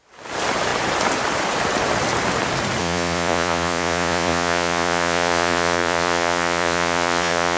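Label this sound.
hiss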